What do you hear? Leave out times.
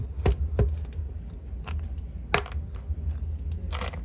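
A few scattered knocks and clicks of food preparation.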